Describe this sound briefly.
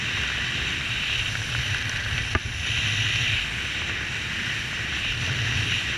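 Wind rushing over the microphone of a helmet camera during parachute canopy flight, a steady hiss over a low rumble that rises and falls a little.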